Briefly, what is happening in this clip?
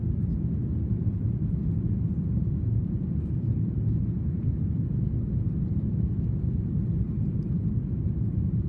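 Steady low roar inside a Boeing 737-800's cabin on approach, heard from a window seat over the wing: the CFM56 jet engines and airflow over the extended flaps.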